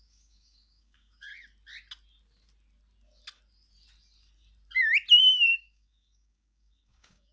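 Cockatiel giving a few soft chirps and short clicks, then about four and a half seconds in one loud whistle that glides up and then holds its pitch for about a second.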